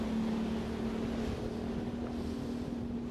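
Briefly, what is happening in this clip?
Motorboat engine running with a steady hum, mixed with wind buffeting the microphone and water washing against the hull.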